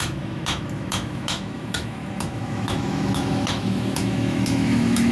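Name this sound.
hammer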